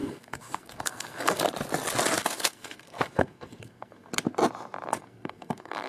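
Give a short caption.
Cardboard card box being opened and foil-wrapped trading-card packs handled: an irregular run of crinkling and rustling, with a few sharper crackles.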